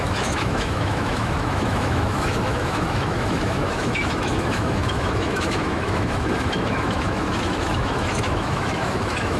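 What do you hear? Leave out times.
A small narrow-gauge steam locomotive and its carriage running along the track, heard from just behind the engine: a steady rumble and rattle of wheels on rails.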